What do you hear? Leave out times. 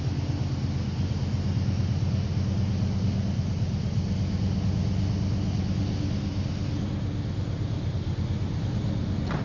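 1966 Ford Mustang engine idling steadily.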